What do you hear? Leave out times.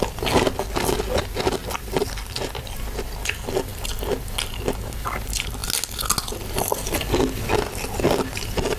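Close-miked eating: irregular crisp crunches from bites of kerupuk crackers between softer chewing, with a few sharper crunches.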